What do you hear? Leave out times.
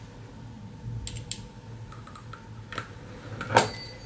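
Fluted pastry wheel cutting a thin sheet of rolled dough on a hard countertop: irregular light clicks and taps as the metal wheel meets the counter, over a faint steady low hum.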